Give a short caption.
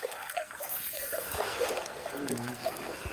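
Shallow stream water flowing steadily.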